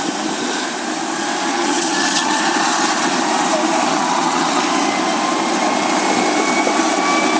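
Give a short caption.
Air ambulance helicopter running on the ground with its rotors turning: a steady turbine whine over the rotor noise.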